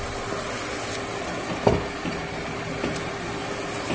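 Taro-stolon and jackfruit-seed curry sizzling and simmering in a frying pan as its liquid cooks down, over a faint steady hum, with a few small clicks and one louder knock about two seconds in.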